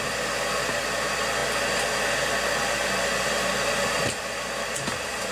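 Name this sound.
furnace inducer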